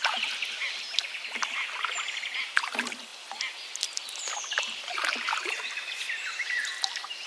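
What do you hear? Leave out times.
A chorus of wild birds and frogs calling, with many short overlapping chirps and falling whistles.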